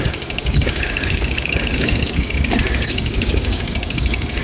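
Riding a bicycle along a road: wind rumble on the bike-mounted microphone, with a fast, even ticking and a few short, high chirps, and one brief low thump about a second in.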